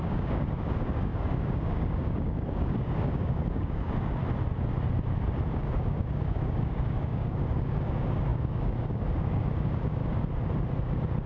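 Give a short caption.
Motorcycle cruising at highway speed: wind rushing over the microphone with the engine's steady drone underneath.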